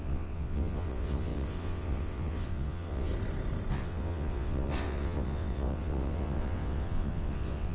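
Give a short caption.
Steady road and engine rumble of a car being driven, with some wind noise and a few short knocks along the way.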